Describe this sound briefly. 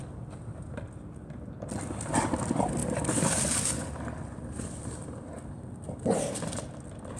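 Three-wheeled 21st Scooter kick scooter rolling over brick paving, its small wheels rumbling and knocking over the joints between the bricks.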